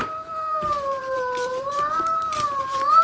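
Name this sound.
child voice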